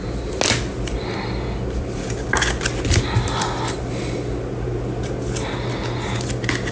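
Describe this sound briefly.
Trading cards, plastic card sleeves and packaging being handled on a table: an irregular run of sharp clicks and snaps with light rustling, over a low steady hum.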